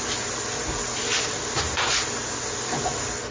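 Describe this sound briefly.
Sink tap running steadily while hands are washed, with a couple of sharp knocks.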